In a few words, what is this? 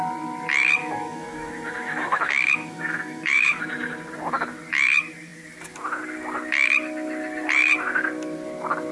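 frog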